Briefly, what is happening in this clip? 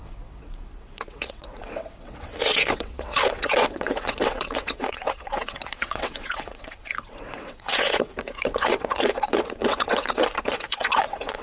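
Biting into and chewing crunchy sour mango: a steady run of crunches.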